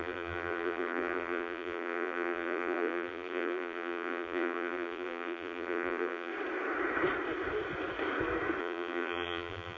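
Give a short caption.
Yaesu FRG-100 shortwave receiver being tuned across the 31-metre band in AM mode: static and shortwave broadcast signals coming and going from its speaker.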